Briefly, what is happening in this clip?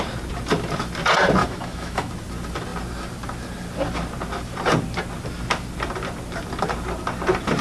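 Corrugated plastic defroster duct hose being worked by hand onto its vent outlet: irregular rustling, scraping and clicking of the ribbed plastic.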